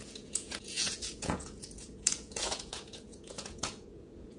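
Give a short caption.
Foil blister pack and its cardboard box being handled, crinkling and crackling in bursts as capsules are pressed out through the foil backing.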